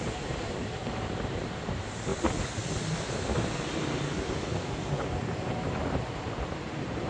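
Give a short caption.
Double-decker tour bus in motion, heard from its upper deck: a steady low rumble of engine and road noise.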